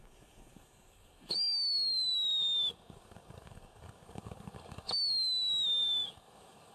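Junior Chico whistling ground fountains going off, giving two loud whistles of about a second and a half each. Each whistle sets in sharply and slides slightly lower in pitch before cutting off.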